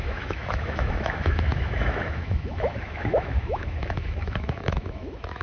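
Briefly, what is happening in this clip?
Outdoor riverbank ambience.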